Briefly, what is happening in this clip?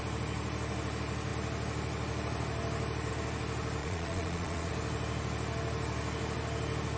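Steady drone of a scrap car baler's hydraulic machinery running while its grab crane holds and swings a car body.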